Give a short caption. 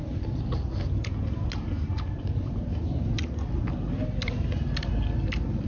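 A person biting and chewing crisp fresh fruit close to the microphone.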